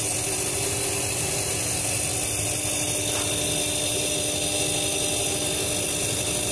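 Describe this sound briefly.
Steady, unbroken running noise of factory machinery, a flat hiss with a few faint steady tones in it.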